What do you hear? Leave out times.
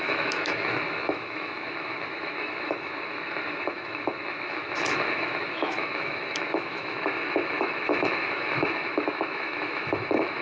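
Irregular light taps, thuds and scuffs of bare feet and hands on a dance-studio floor, over a steady hiss of room noise.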